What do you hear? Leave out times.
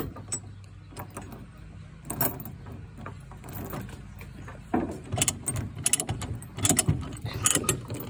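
Ratchet chain load binder being cranked by hand, its pawl clicking in short irregular runs, with the odd clank of the chain.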